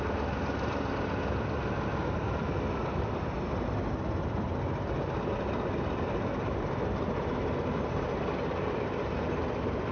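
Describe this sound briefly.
Class 14 diesel-hydraulic locomotive hauling coaches over a girder bridge, its engine running steadily under the rumble of the train.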